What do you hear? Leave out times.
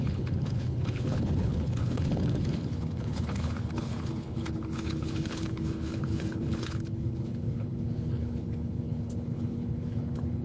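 Diesel engine and road noise heard inside a highway coach bus cabin, running steadily, with the engine note shifting in pitch a few times as the bus changes speed.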